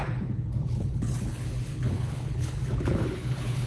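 A large cardboard box being handled and shifted: rustling and scraping of the cardboard and its packing, with a few light knocks, over a steady low hum.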